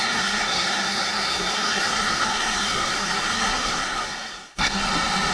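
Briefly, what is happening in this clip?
GWR Manor class 4-6-0 steam locomotive 7812 Earlstoke Manor standing with its safety valves blowing off: a loud, steady hiss of escaping steam.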